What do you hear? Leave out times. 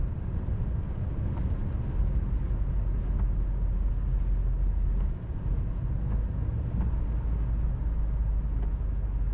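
Inside a moving lorry cab: steady low drone of the engine with tyre and road noise on a wet road.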